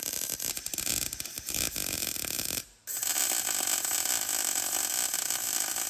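MIG welder arc crackling and sputtering as beads are run on thin car-body sheet metal, in two long runs with a short break about three seconds in.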